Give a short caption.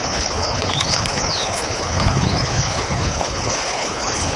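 Insects calling outdoors.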